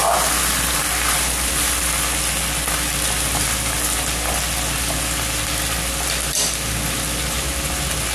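Sliced onion, green pepper and tomato sizzling in oil in a frying pan, salted so they wilt and release their water, with a wooden spoon stirring them near the start. One sharp knock about two-thirds of the way through.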